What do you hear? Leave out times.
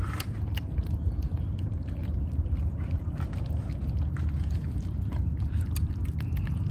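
Cats eating wet food from a plate, scattered wet chewing and licking clicks over a steady low background hum.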